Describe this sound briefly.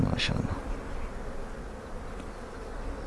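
Honeybees buzzing steadily over an open beehive during a frame inspection.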